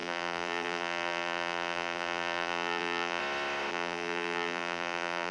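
A loud, steady electrical hum, a buzz with many evenly spaced overtones, that starts suddenly and cuts off just before the end.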